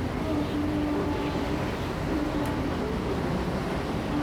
本福村, Hsiao Liouciou Island - Birds singing
Birds singing, Traffic Sound, Sound of the waves
Zoom H2n MS +XY